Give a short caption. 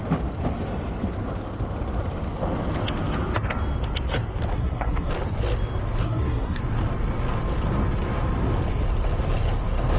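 Steady road and traffic noise from a moving bicycle on city streets, with a low rumble of wind on the microphone.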